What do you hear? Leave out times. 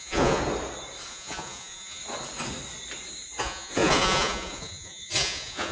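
Wooden interior door banging.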